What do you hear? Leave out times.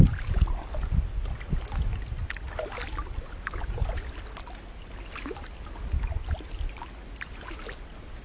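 Kayak paddling: paddle strokes dipping and dripping in the river, with small splashes throughout.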